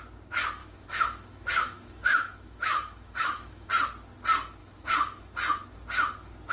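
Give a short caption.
Breath of fire through an O-shaped mouth.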